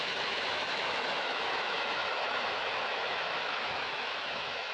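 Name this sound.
passenger train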